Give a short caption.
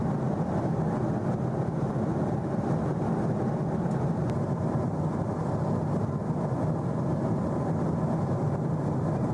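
Boeing 777-300 airliner cabin noise in cruise: a steady, even low roar of the jet engines and airflow heard from inside the cabin.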